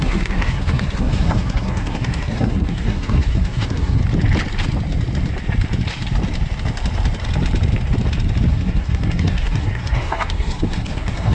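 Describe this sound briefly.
Mountain bike riding over a rough dirt trail: wind rumbling steadily on the microphone, with many small clicks and rattles from the tyres and bike over bumps.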